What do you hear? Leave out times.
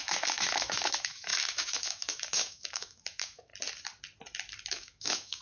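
Thin plastic packet crinkling and rustling as instant snow powder is poured from it into a plastic container.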